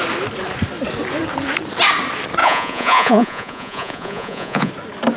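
A dog barking, a couple of short barks.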